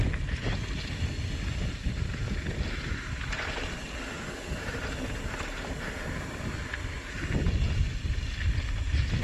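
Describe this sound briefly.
Mountain bike descending a dirt trail at speed: wind rushing over the microphone and tyres rolling over the dirt, with occasional knocks and rattles as the bike hits bumps.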